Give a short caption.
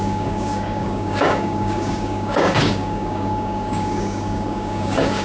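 A chef's knife chopping potatoes on a wooden chopping board: about five irregular knocks as the blade cuts through and hits the board.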